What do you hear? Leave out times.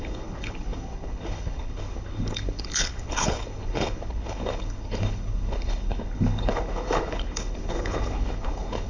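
Close-up eating sounds: chewing and crunching of fried mackerel and rice eaten by hand, with scattered sharp crunches and a few louder clicks or knocks.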